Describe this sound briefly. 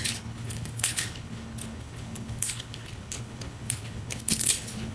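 Small pieces of art glass being cut and shaped with hand tools: irregular sharp clicks and short scratchy snips.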